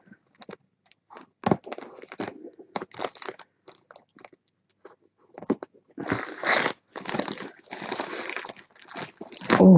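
Thin plastic mailer bag crinkling as it is cut with scissors and pulled open. Scattered crackles come first, then a denser rustle over the last few seconds.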